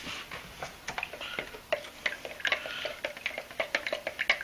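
A wooden paint stir stick clicking and scraping against the wall of a plastic mixing cup as activated 2K sealer is stirred, in quick irregular taps.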